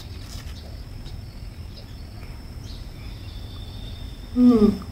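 A woman's short hummed "mmm" through a mouthful of chocolate muffin, falling in pitch, near the end. Before it, faint background with a steady high thin whine.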